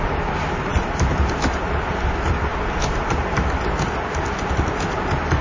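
Typing on a computer keyboard: a run of quick, irregular key clicks over a steady background hiss.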